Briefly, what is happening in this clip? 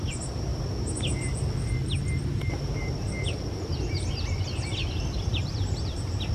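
Many short, sharp chirps from a perched flock of small birds, over a steady high insect trill. A low rumble runs underneath.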